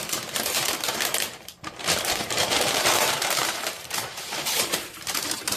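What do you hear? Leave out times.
Tissue paper crinkling and rustling as gloved hands unfold the wrapping in a cardboard shoebox, in irregular bursts.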